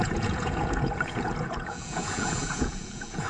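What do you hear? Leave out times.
Underwater gurgling and bubbling of a scuba diver's breathing, picked up by the camera underwater. Three hissy bursts of exhaled bubbles, with a few sharp knocks in between.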